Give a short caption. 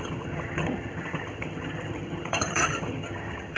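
Wooden spatula knocking and scraping against a stainless steel pot while stirring a thick, simmering semolina-and-coconut halwa.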